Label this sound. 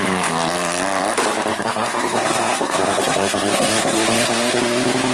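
rally car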